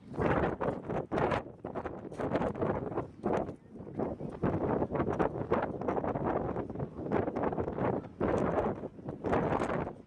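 Wind buffeting a phone's microphone in strong irregular gusts, a rumbling rush that swells and drops every second or so.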